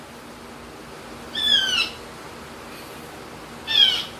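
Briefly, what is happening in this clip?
African grey parrot calling in a string of short whistles, chirps and squawks, many sliding quickly down or up in pitch, with irregular gaps between them, imitating wild-bird calls.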